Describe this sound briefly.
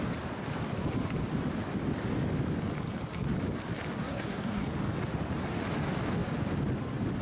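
Wind buffeting the microphone of a camera moving fast downhill on skis, mixed with the continuous hiss and scrape of skis on packed snow, loud and steady with a couple of brief dips.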